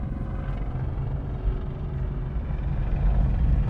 Otterburn Artillery Range - 2 helicopters
While recording mortar fire, 2 helicopters began to circle above me, monitoring distance and activity near active, red flag (live fire) areas.